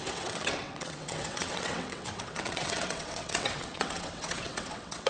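Hand-cranked plastic auger juicer grinding fresh ginger root: the crank turning and the auger crushing the fibrous root with an irregular run of clicks and crackles.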